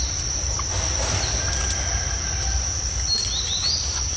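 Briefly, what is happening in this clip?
Outdoor ambience: a steady high-pitched hum over a low rumble, with faint scattered short chirps.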